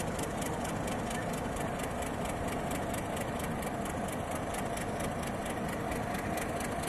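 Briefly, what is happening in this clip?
Diesel-electric locomotive engine idling, a steady drone with a fast, even pulse.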